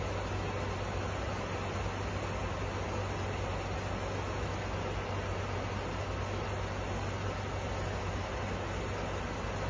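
Steady aircraft cabin noise: the even rush of airflow and jet engines heard from inside an airliner in flight, with a low hum underneath.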